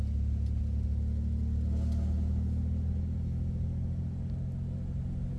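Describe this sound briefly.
Vehicle engine and tyre noise heard from inside the cab while driving along a dirt road: a steady, loud low drone.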